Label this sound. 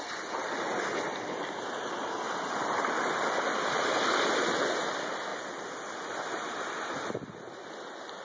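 ocean waves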